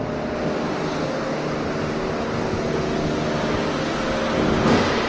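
Steady hiss of a hot-water hose spraying onto the aluminum walls and floor inside a livestock trailer to thaw it out. A low steady hum sits underneath, and the spray grows a little louder about four and a half seconds in.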